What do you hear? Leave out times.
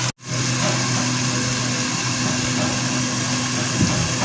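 Food cooking in a covered frying pan, sizzling low and steady with a constant hum underneath.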